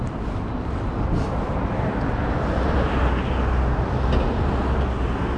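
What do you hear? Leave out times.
Busy city street ambience.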